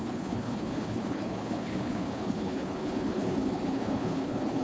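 Steady hum and fan noise from the electrical cabinet of a powered-up 1995 Toyoda CNC horizontal machining center, with a few steady low tones under an even hiss.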